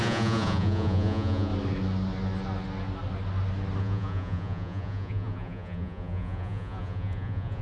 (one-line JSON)
{"title": "Silverstone Circuit, Towcester, UK - british motorcycle grand prix 2022 ... moto three ...", "date": "2022-08-05 13:15:00", "description": "british motorcycle grand prix 2022 ... moto three free practice two ... inside of maggotts ... dpa 4060s clipped to bag to zoom h5 ...", "latitude": "52.07", "longitude": "-1.01", "altitude": "157", "timezone": "Europe/London"}